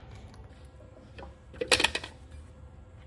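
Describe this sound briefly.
Strawberries being dropped into a glass food processor bowl.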